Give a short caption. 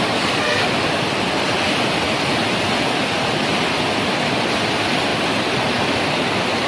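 Flood-swollen stream rushing over rocks: a loud, steady wash of fast-flowing water.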